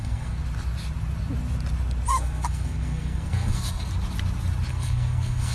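Doberman puppy giving two short, high whimpers about two seconds in, over a steady low rumble.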